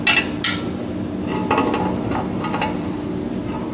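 Two sharp metallic clicks in quick succession, the second louder, as the steel platform plate is shifted against its metal bracket, followed by a few faint taps. A faint steady hum runs underneath.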